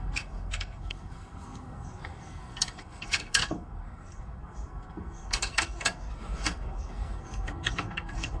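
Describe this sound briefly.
Hand socket ratchet clicking in several short runs of quick clicks as bolts on the car's underside are turned.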